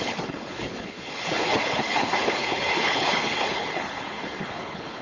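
Empty container flatcars of a freight train rolling past, wheels clacking over the rail joints with a faint steady ringing from the wheels. The sound fades toward the end as the last car moves away.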